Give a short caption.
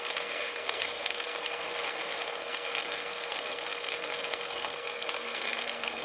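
A copper-to-aluminium wire twist overloaded with heavy current.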